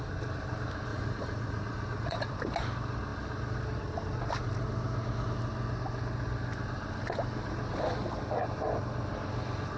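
Several sharp metal knocks and scrapes as a rusty steel block is handled and worked in under a car tyre, over the steady low hum of an idling engine.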